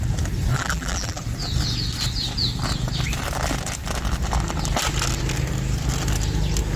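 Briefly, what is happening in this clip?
Light clicks and clinks of small metal motorbike drum-brake parts being handled and wiped clean, coming irregularly.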